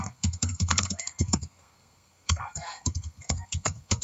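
Typing on a computer keyboard: a quick run of key clicks, a pause of just under a second, then another run of keystrokes.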